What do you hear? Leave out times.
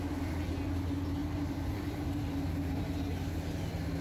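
Steady low mechanical hum with a held higher tone, over a noisy outdoor background.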